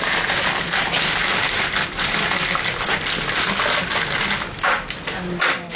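Metal clicking and clinking of a tool working the clamps of a pelvic external fixator frame as it is taken apart, with two sharper clicks about four and a half and five and a half seconds in.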